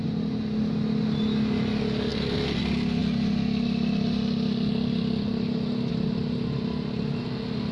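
Engine of a road vehicle running steadily as it moves along a wet city road, with tyre and road noise under a low hum. It gets a little louder about two and a half seconds in as another vehicle comes close alongside.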